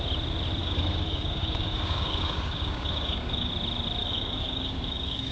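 Insects trilling continuously in a high, steady band with brief regular breaks, over a low rumble.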